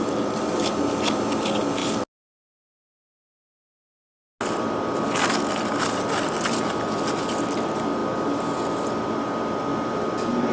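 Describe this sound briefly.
Gloved hands scraping and crunching through ash and lumps of aluminium dross from melted cans on the floor of a Satanite-lined foundry furnace, with scratchy clicks over a steady background hum.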